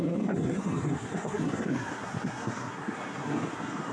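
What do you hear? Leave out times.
Road traffic.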